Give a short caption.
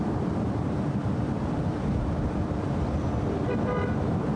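Steady low rumble of gusting wind buffeting the microphone, under a faint steady hum.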